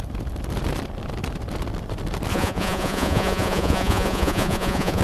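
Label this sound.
motorcycle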